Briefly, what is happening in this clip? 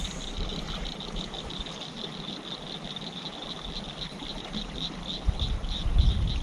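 Evening chorus of chirping insects or frogs.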